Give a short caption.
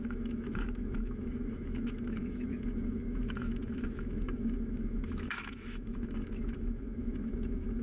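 A few clicks and rattles while the scooter stands still.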